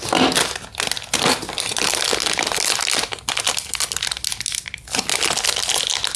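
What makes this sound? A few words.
plastic bag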